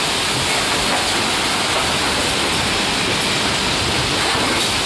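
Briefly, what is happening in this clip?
Wrap-around case packer and its can conveyor running: a steady loud rushing machine noise with faint clatter.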